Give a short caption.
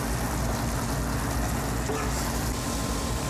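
Chicken liver and spice masala frying in a steel pan: a steady soft sizzle over a low hum.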